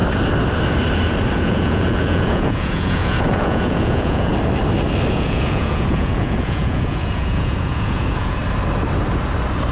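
Hero Splendor Plus motorcycle's single-cylinder four-stroke engine running steadily at road speed, mixed with wind buffeting the microphone.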